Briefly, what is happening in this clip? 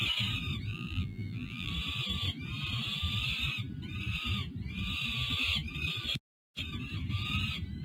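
Peregrine falcon chicks' begging calls.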